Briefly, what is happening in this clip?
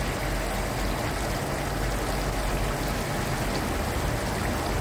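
Pan of potatoes and peppers in oil and tomato sizzling steadily.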